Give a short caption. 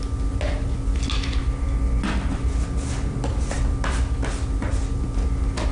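Plastic supplement tubs and their lids handled on a kitchen counter: scattered light clicks and knocks.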